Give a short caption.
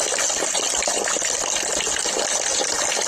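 Water pouring from a tipped plastic container into a pond: a steady splashing gush, full of small splashes and bubbling.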